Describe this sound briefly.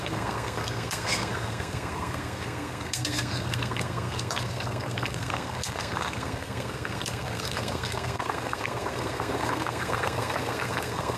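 Mutton curry boiling vigorously in an open metal karahi, a steady bubbling and spluttering, with occasional sharp pops.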